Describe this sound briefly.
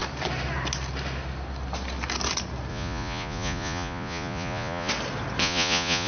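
Airsoft guns firing: a few single sharp snaps.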